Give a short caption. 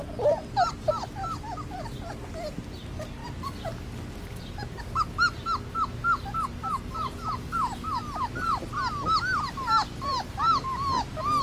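A litter of three-week-old Basset Hound puppies crying and whimpering for their mother: many short, high-pitched cries that overlap.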